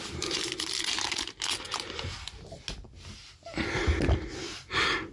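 A trading-card pack's wrapper being torn open and crinkled by hand: a sharp rip about a second in, then crackling on and off that grows busier near the end.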